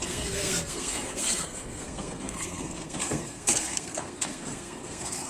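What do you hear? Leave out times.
A steel hand trowel scraping and patting wet concrete as it is spread over a roof slab.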